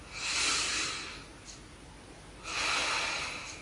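A woman breathing slowly and deeply in a breathwork exercise: two faint, airy breaths about two seconds apart, each swelling and fading over about a second.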